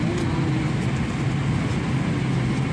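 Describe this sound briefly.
Steady airliner cabin noise in flight: a constant low drone of the jet engines and rushing air. Faint voices and a couple of light clicks sit under it.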